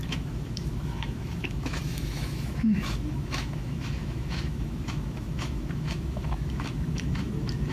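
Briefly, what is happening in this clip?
A person chewing mouthfuls of acai bowl close to the microphone, with many small wet mouth clicks and soft crunching over a steady low room hum.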